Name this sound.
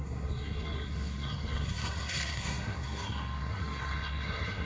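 rooster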